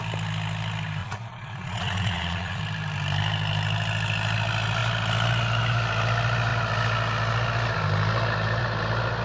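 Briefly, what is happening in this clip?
Kubota L5018 tractor's diesel engine running steadily under load while pulling a rotary tiller through dry soil.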